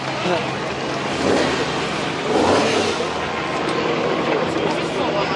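Crowd applauding and cheering over the steady low running of a supercharged, cammed 6.8-litre V8 in a Holden GTO coupe moving at low speed.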